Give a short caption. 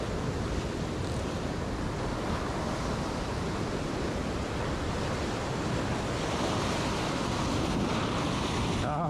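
Ocean surf washing and breaking against a rocky shoreline, a steady rush of water with a few louder swells.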